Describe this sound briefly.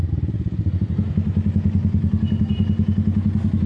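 Bajaj Pulsar's single-cylinder engine breathing through a TWPO aftermarket exhaust.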